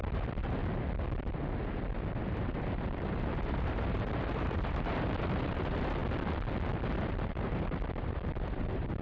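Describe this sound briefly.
Loud, steady wind rush on the microphone of a camera mounted on a radio-controlled model plane in flight, mixed with the drone of the plane's motor and propeller.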